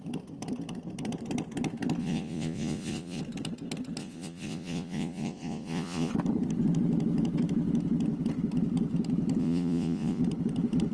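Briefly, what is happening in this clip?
Cruiser motorcycle engine running at a steady idle.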